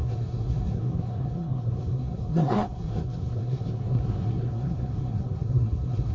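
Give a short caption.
Steady low rumble of a car driving on a snow-covered road, heard from inside the cabin.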